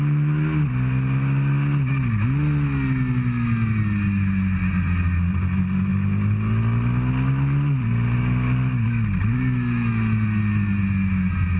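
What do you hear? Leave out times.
A 190cc pit bike's single-cylinder four-stroke engine at full race pace, heard from on board: the revs climb and fall again and again, with several brief sharp dips in pitch.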